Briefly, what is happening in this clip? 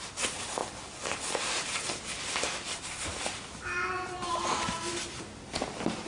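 Rustling and scattered light clicks of a snap-fastened cloth diaper being handled and put on a baby on a bed.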